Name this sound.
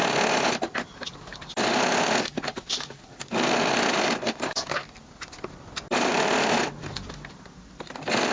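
sewing machine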